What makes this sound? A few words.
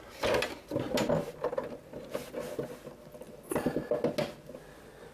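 handling clatter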